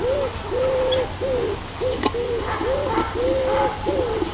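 A pigeon or dove cooing: a steady run of low, arched notes, about two a second.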